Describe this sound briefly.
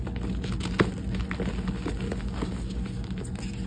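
Reformed gym chalk blocks crushed and crumbled by hand into loose powder, making crackly crunches.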